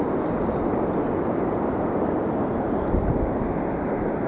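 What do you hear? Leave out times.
Steady rush of fast water over a shallow, stony river riffle.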